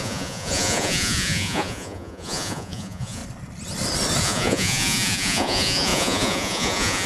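Radio-controlled monster truck driving on loose dirt: the motor whines and the tyres scrabble. The sound surges about half a second in, eases off for a couple of seconds, then comes back strongly about three and a half seconds in.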